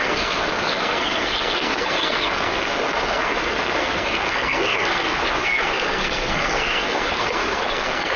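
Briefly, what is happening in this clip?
Shallow woodland stream running over rocks, a steady rushing babble.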